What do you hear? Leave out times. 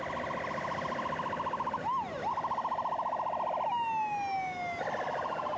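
Several emergency vehicle sirens sounding together as the procession passes.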